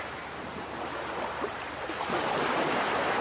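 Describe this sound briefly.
Ocean surf.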